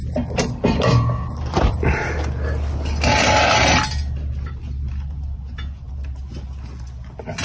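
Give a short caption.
Scattered metallic clinks and knocks from a car jack and steel axle stand being worked under a car.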